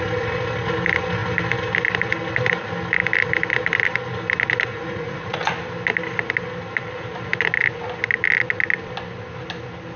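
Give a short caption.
Gas water heater's pilot igniter clicking in short rapid bursts as the button is pressed again and again.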